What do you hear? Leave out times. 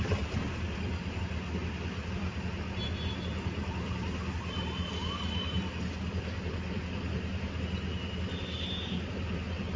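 Steady engine and road noise heard from inside a moving taxi's cabin.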